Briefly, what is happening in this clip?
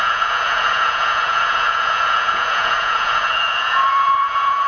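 Steady hissing running sound of a DCC sound-fitted OO gauge model locomotive.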